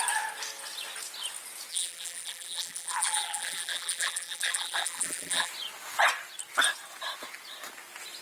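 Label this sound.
dog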